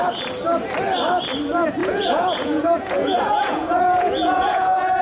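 Crowd of mikoshi bearers chanting in rhythm as they carry the portable shrine, many voices rising and falling together, with a pair of short high-pitched pips about once a second. From about three and a half seconds in, one voice holds a long steady note over the chant.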